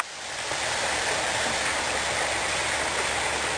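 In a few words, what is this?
ambience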